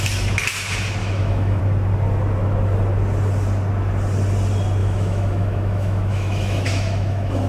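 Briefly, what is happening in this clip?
Chalk scraping and tapping on a blackboard as a line is drawn along a ruler.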